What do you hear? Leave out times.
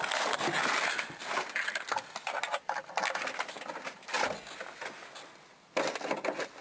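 Snow crunching and rustling in irregular bursts, as someone moves through deep snow, with pauses and a few sharp clicks.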